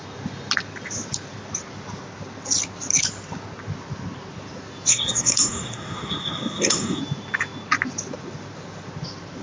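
Scissors cutting a sheet of felt: a handful of sharp, irregularly spaced snips and blade clicks, with light handling of the felt between them.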